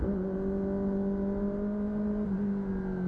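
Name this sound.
motorcycle engine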